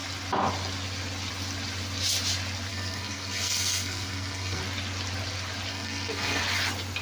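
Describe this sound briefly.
A wooden spoon stirring whole prawns and mussels in their shells through a sauce in a stainless steel pan: irregular clacks and knocks as shells hit each other and the pan, over a low sizzle from the pan. A low steady hum runs underneath.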